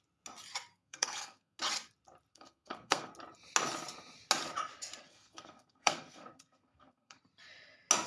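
Slotted spatula scraping and knocking against a stainless steel frying pan in short, irregular strokes, mashing cooked dates into a paste.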